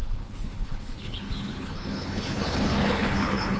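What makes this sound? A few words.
road traffic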